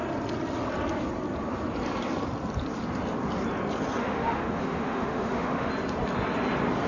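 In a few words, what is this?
wind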